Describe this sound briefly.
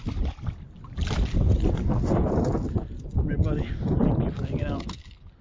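A hooked fish splashing and thrashing at the water's surface beside a kayak as it is brought in and lifted out on the line, with water sloshing, irregular knocks and wind on the microphone.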